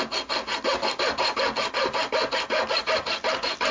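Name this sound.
hand saw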